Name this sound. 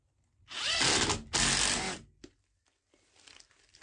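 power drill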